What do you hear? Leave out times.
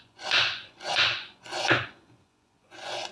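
Kitchen knife slicing fresh ginger on a wooden cutting board.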